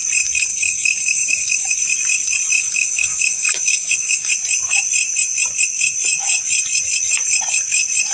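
Crickets chirping in a steady, rapid pulsing chorus, with a few faint light clicks.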